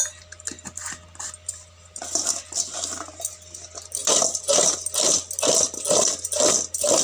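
Raw green mango slices being mixed by hand in a steel bowl to coat them with salt and turmeric. A few scattered clicks give way to rustling and clattering against the bowl. From about four seconds in this settles into a steady rhythm of about two strokes a second.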